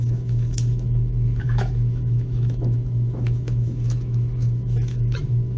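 Trading cards and a clear plastic card sleeve handled in the hands, giving scattered soft crinkles and clicks over a steady low hum.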